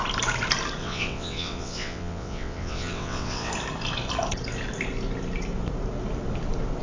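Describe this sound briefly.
Whey running from a cloth bag of strained yogurt into a glass jug.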